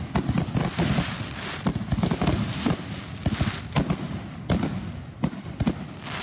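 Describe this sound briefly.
A 50-shot mortar rack of mixed aerial firework shells, mostly Danger Doll Maneater shells, going off: shells launching and bursting in loud sharp bangs.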